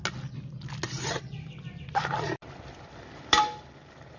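Perforated steel ladle stirring and scraping sauce in an iron kadhai, in short rattling bursts. After an abrupt cut, a single sharp metal clink with a brief ring, the loudest sound here.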